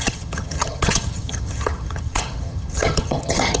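Tarot cards being drawn from the deck and laid down on a cloth-covered table: a scatter of short clicks, taps and soft slides of card stock.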